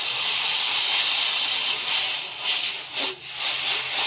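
A person blowing hard into a party balloon to inflate it: a steady rushing hiss of breath, with a short break a little past two and a half seconds in before the blowing resumes.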